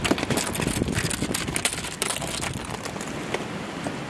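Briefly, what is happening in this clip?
Ice crackling and crunching in many irregular sharp clicks, over wind rumbling on the microphone.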